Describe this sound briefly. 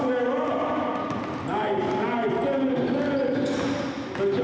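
Basketballs dribbled on a hardwood gym floor, repeated sharp bounces, amid voices in a large echoing gym.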